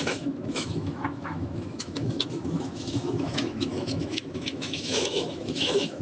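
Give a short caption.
Close-up eating sounds: wet smacking, sucking and chewing on saucy braised meat, a steady run of short clicks and slurps over a low background hum.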